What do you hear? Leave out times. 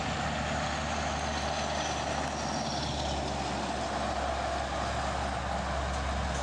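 Scania R-series truck driving past and pulling away.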